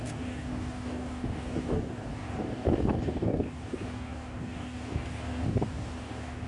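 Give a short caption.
A ship's engine machinery droning steadily, as several constant low hums. The opening moment is loud wind noise on the microphone that cuts off abruptly.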